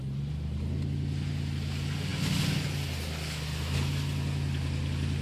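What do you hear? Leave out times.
A 2001 Toyota Tundra 4x4's engine heard from inside the cab while driving off-road.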